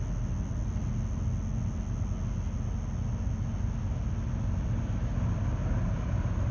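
Crickets chirping in a steady high-pitched trill, with a regular pulsing chirp above it, over a low steady rumble.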